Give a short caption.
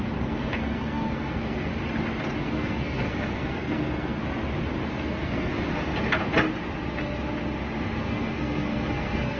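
Komatsu hydraulic excavator's diesel engine running steadily under load as it digs earth.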